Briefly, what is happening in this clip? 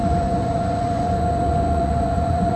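Cosma Typ 400 sanding and structuring machine running, its motors humming steadily.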